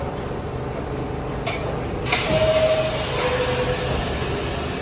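New York subway R62-series train standing at the platform over a steady rumble. A sudden hiss of air comes about two seconds in. It is followed by a two-tone descending chime, high then low, the signal that the doors are closing.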